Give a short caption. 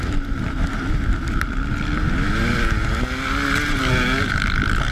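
KTM 300 EXC's single-cylinder two-stroke engine revving up and down repeatedly as the bike is ridden hard over rough ground, with a few sharp knocks.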